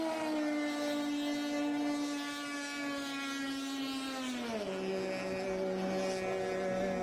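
Racing hydroplane engine running at high revs, its note sliding slowly down in pitch, then dropping sharply about four and a half seconds in to a steady lower note.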